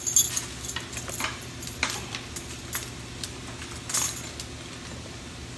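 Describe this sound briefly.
Metal costume jewelry (bangles and necklaces) jingling and clinking as it is handled and taken off its hooks.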